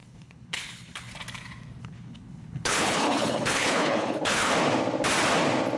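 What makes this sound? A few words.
pistol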